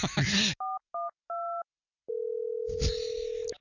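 Telephone keypad dialing 112: three short two-tone DTMF beeps, then a steady single-pitched ringing tone for about a second and a half, broken by a brief burst of noise partway through.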